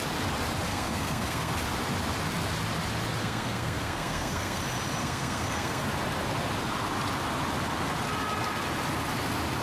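Steady rush of city street traffic, an even noise with no distinct events.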